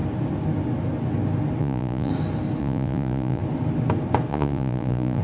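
Steady low mechanical hum, like a fan or appliance running, with a few quick clicks about three and a half seconds in.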